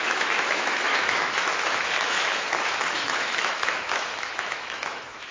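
Audience applauding: dense, steady clapping that fades away over the last two seconds or so.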